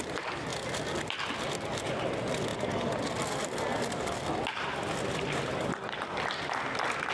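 Sharp cracks over a steady outdoor murmur: a light one, then two loud ones a few seconds apart, with a patter of smaller clicks starting near the end.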